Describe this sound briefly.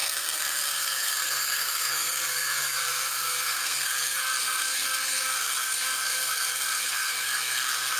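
Angle grinder with a flap disc running steadily against a solid iron swing keel, grinding old paint, filler and rust down to bare metal. It makes a continuous high whine with a grinding rasp, with little change in speed.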